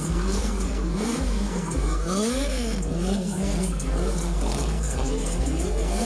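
Drift cars' engines revving hard, the pitch swinging up and down over and over as the drivers work the throttle, with tyres squealing and skidding on the asphalt.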